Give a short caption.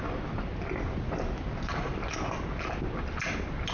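Close-miked chewing of soft penne with peas in béchamel sauce: wet mouth smacks and small clicks, irregularly spaced.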